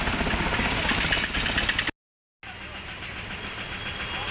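Large helicopter flying low overhead, a steady loud rotor and engine noise that cuts off abruptly about two seconds in. After a short silence comes quieter, steady street noise.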